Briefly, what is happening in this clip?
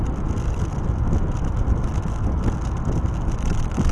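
Steady wind rush on the microphone of a moving vehicle, heaviest in the low range, with road and motor noise underneath.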